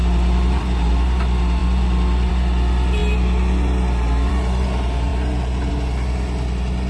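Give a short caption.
Diesel engine of a Doosan wheeled excavator running steadily under hydraulic load as the machine digs and swings a bucket of soil, its note shifting a little with the work.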